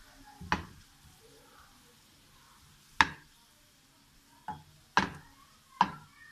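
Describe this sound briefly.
A spatula scraping and knocking against a frying pan while sliced onion fries in a little oil with a faint sizzle. The knocks come irregularly.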